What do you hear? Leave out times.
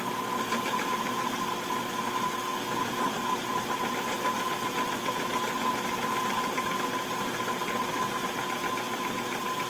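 Small benchtop metal lathe running steadily as it turns a steel spoon bit on a taper, the compound slide fed by hand.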